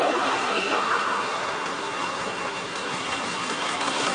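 Ride-on miniature live-steam locomotive running past on ground-level track: a steady rushing noise of steam and wheels on the rails. A short thin high tone sounds near the start.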